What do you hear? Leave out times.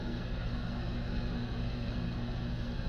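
RF-31 mill/drill spindle motor running steadily with an end mill turning, a steady hum.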